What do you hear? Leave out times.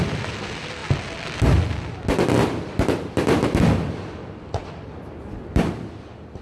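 Aerial fireworks shells bursting overhead in quick succession.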